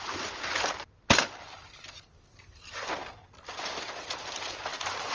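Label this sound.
water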